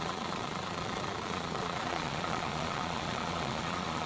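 Tractor diesel engine running at idle, with its radiator cooling fan drawing air in through the radiator grille. A steady, loud engine note; the low hum grows a little stronger about two seconds in.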